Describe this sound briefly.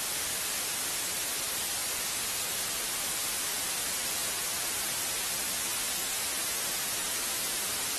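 Loud, steady static hiss, like white noise, with no speech or other sound coming through.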